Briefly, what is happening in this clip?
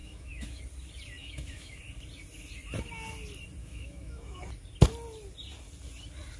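A short-handled hoe chops into a heap of wet mud mixed with fine wheat straw.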